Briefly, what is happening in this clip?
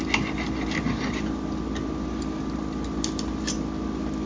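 Knife and fork faintly scraping and clicking on a ceramic plate while cutting cooked calf liver, a few light ticks scattered through.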